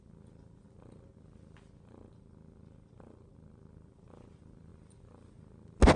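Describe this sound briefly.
Domestic cat purring softly and steadily.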